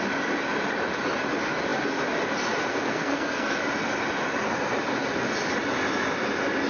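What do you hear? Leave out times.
Freight cars rolling steadily past on curved track: continuous wheel-on-rail rolling noise and rattle, with occasional clacks over rail joints and a faint steady high squeal.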